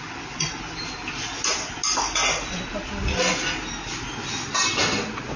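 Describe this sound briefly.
Metal spoons clinking and scraping against stainless-steel bowls and a steel pan as rice gruel and side dishes are served and stirred: a scatter of short, irregular clinks.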